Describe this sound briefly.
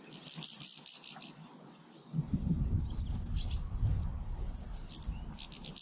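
Small garden birds chirping.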